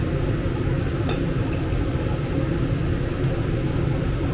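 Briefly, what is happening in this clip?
Pot of dumplings at a rolling boil, the water bubbling steadily, with a few light clinks of a wire skimmer against the stainless steel pot.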